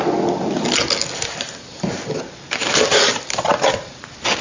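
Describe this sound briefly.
A cardboard shipping box being opened and handled by hand: scrapes and knocks of cardboard and flaps come in separate short bursts with quieter gaps between them.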